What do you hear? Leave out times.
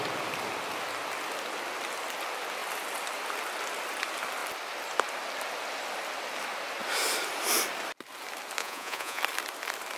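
Steady patter and hiss of rain and drips in the forest.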